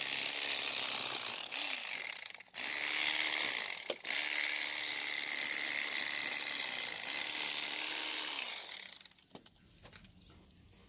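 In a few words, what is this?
electric fillet knife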